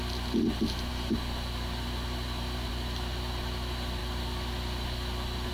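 Hard drive spinning with a steady hum and no clicking: the sound of a drive whose disks spin normally but that cannot be accessed, a symptom of disk firmware corruption. A few brief low sounds come about half a second in.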